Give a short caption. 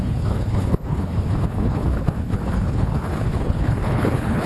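Motorcycle riding at speed: steady wind rush over the camera microphone mixed with the running noise of the bike and road.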